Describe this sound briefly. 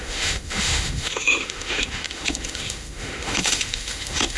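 A small axe chopping river ice to cut an ice hole: a run of sharp, irregular strikes with ice chips crunching.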